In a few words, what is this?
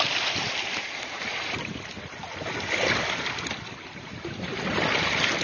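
waves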